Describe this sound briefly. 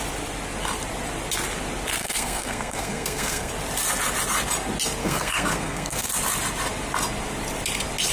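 Table knife and fork cutting fried cireng on a wooden cutting board.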